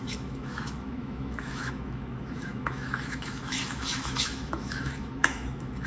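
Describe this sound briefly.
A spoon stirring and scraping a thick flour-and-water sourdough starter mix in a stainless steel bowl.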